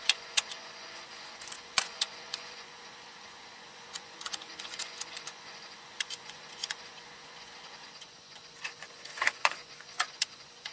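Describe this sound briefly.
Irregular clicks and taps of hands handling plastic and metal parts inside a 3D printer's enclosure.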